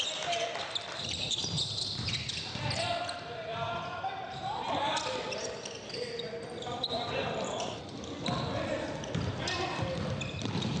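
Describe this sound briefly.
Live sound of a basketball game in a gym: a basketball bouncing on the hardwood as it is dribbled, under indistinct shouting and talk from players and spectators.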